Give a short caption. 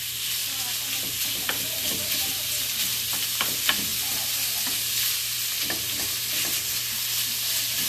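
Ground beef frying in a pan with peppers, garlic and onion.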